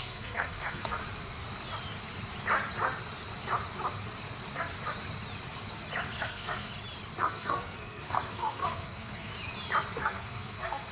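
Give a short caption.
Insects trilling: a high, rapidly pulsing trill in long runs broken by short pauses.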